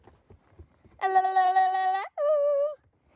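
A child's voice sings out two loud notes, a held, steady 'ahh' of about a second followed by a shorter, wavering one that falls slightly.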